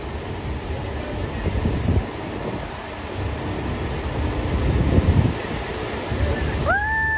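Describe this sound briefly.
FlowRider surf simulator's sheet of water rushing steadily under a bodyboarder.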